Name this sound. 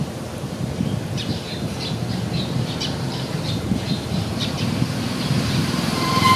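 birds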